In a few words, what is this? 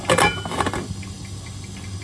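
knife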